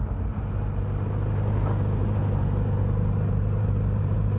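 Motorcycle engine idling with a steady, even hum that neither rises nor falls.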